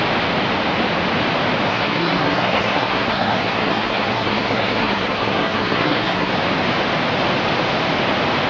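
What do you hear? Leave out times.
Ocean surf washing onto a beach: a steady rushing noise.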